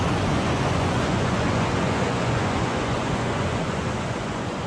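River rapids rushing over rock ledges: a steady roar of water that fades gradually over the last few seconds.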